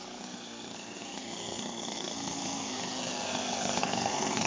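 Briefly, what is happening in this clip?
RC Pitts model biplane's engine getting louder as the plane comes in low over the runway.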